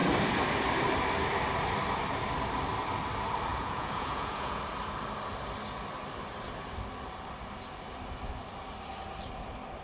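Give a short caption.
Italo ETR.675 (Alstom Pendolino Evo) electric high-speed train passing through a station without stopping.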